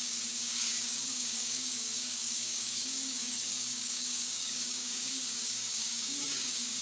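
Quadrotor with T-Motor AIR2213 920 kV motors and propellers cut down to 7.5 inches running: a steady motor hum with a strong high propeller hiss, its pitch wavering slightly a few times.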